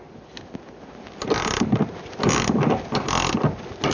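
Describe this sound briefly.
Ratcheting box-end wrench clicking as it snugs the nylon-insert locking nut down the rear shock absorber's upper shaft: a couple of faint strokes first.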